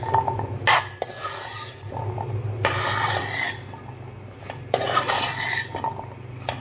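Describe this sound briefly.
Cut carrots, bell peppers and onions being stir-fried in a non-stick pan.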